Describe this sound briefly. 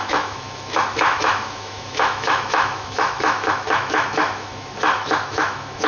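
Chef's knife chopping celery on a wooden chopping board.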